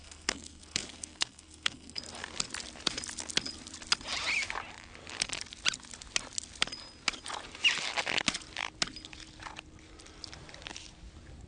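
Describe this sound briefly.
Small hatchet chopping river ice to reopen an ice-fishing hole that has frozen over.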